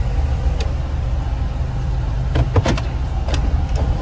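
Car idling, heard from inside the cabin as a steady low rumble, with a few light clicks about two to three seconds in.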